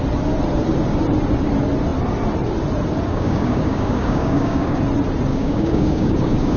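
Snowstorm wind blowing steadily: a low, even rushing with a faint howl that wavers slowly up and down in pitch.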